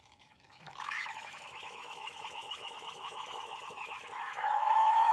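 Home espresso machine's steam wand hissing into a pitcher of milk, starting about half a second in, heating the milk with little foam. Near the end a loud steady squeal joins the hiss.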